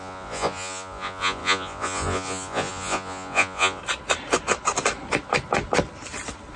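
Paper handled and worked by hand as a homemade postcard is distressed to look old: quick, irregular light taps and scrapes on the card, busiest and loudest a little past the middle.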